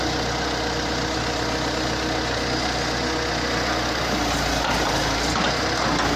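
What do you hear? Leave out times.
Excavator engine running steadily.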